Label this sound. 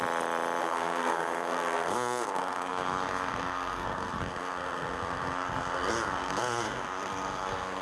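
model engine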